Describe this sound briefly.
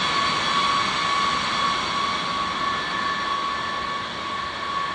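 B-52H Stratofortress turbofan engines whining as the bomber taxis away, the sound fading steadily.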